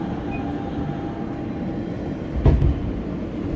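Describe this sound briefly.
New York City Subway R160B train at a station stop.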